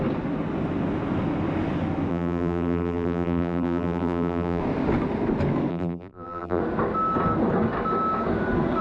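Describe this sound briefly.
Diesel engine of a heavy logging machine running steadily with a log grapple at work.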